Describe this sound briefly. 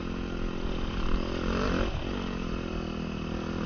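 Dirt bike engine running steadily at trail speed, heard close up, with wind rushing on the microphone.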